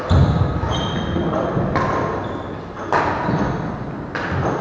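Badminton doubles rally on a wooden court: rackets hitting the shuttlecock about four times, the first hit with a heavy thud of feet on the floor. Short high squeaks, shoes on the wooden boards, come between the hits.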